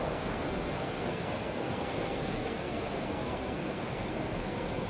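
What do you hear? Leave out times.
Steady rushing of river water, a loud, even noise with no break.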